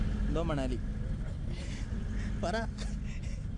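Steady low rumble of a bus engine heard inside the passenger cabin, with brief voices over it.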